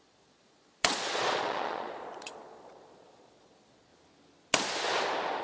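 .44 Magnum single-action revolver with a 7½-inch barrel (a Pietta 1873) firing two shots about three and a half seconds apart. Each shot echoes for a couple of seconds, and a light click comes about a second and a half after the first.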